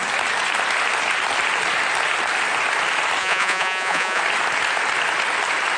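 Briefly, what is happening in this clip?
A large audience applauding: dense, steady clapping that sets in at once and keeps going without a break.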